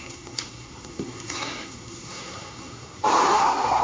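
A few faint handling clicks, then about three seconds in a man blows out a long, forceful breath through pursed lips, lasting about a second with a slight whistle in it.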